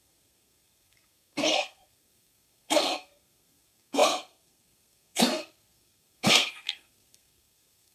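West Highland white terrier coughing five times, about once every second and a bit, each a short, harsh, gruff hack. It is a chronic cough that has grown more intense and frequent, which the owner suspects may be a reaction to her bronchodilator and antibiotic tablets.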